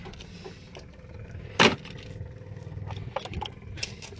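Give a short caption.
Hard shells and rocks clattering and scraping against each other in a plastic basin as the shellfish catch is handled, giving irregular sharp clicks and knocks, several of them loud.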